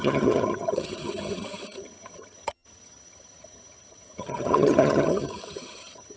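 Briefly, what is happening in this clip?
Underwater recording of a diver breathing through a regulator.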